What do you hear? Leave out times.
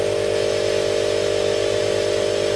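Air compressor running steadily, a constant loud machine drone with a strong hum.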